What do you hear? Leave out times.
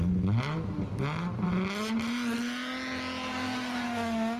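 Competition cars pulling away from a hillclimb start line. First an engine revs and accelerates away.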